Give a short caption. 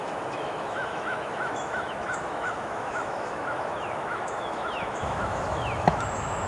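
Birds calling over a steady rushing background: many short, quick falling chirps scattered throughout.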